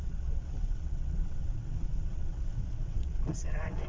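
Steady low rumble of a car's engine and tyres heard from inside the cabin as it rolls slowly along a wet street. A voice says a word near the end.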